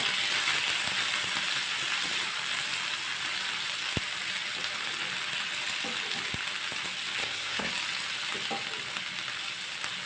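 Sliced bitter gourd, onion, green chillies and tomato sizzling in hot oil in a non-stick wok while being stirred with a wooden spatula: a steady sizzle that eases slightly towards the end, with a couple of faint clicks.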